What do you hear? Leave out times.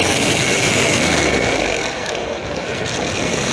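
Engine and propeller of a ski-equipped light aircraft.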